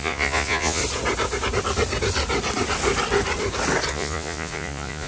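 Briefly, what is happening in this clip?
A German Shepherd-type dog panting steadily and rhythmically, with scattered small clicks and rustles.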